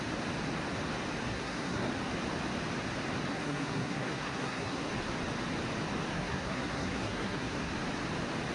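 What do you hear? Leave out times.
Steady rush of the Brooks River's flowing water, an even, unbroken wash of noise.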